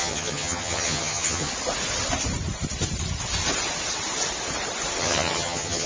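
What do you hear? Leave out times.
Wind buffeting the microphone over open-sea waves slapping around a small outrigger fishing boat.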